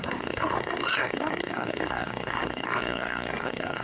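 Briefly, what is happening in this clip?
Thirteen-day-old German shepherd puppies squeaking and whimpering: many short, high, overlapping calls that rise and fall.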